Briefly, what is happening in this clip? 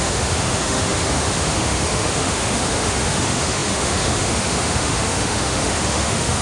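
Iguazú Falls' cascades pouring over the rock ledges: a loud, steady, deep rush of falling water.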